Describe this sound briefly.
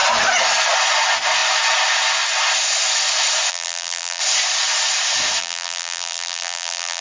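Oxy-fuel cutting torch hissing steadily as it cuts through steel plate.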